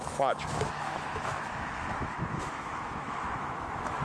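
Steady hiss of road traffic from a nearby roadway, even in level throughout.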